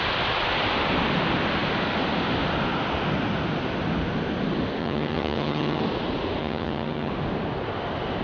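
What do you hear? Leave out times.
Heavy ocean surf breaking and washing up a pebble beach, a continuous rush that swells and eases as each wave comes in. Wind buffets the microphone.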